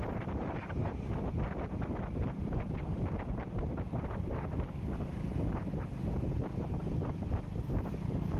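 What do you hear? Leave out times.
Wind buffeting the microphone on a moving motorcycle, with the bike's engine running underneath.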